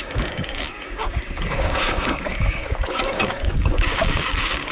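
Fishing reels working while hooked tuna are played: the gears winding and the drag ratcheting as line is given and taken, in uneven spurts.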